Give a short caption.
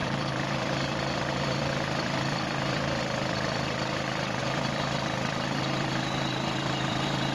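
A propane-fuelled TCM forklift's engine running steadily while the forklift carries a loaded bin.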